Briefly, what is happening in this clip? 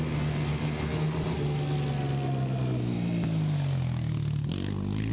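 Sport quad (ATV) engines racing, rising and falling in pitch as the riders rev and shift.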